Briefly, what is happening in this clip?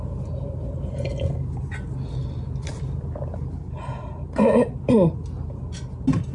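Typing on a computer keyboard with round typewriter-style keycaps.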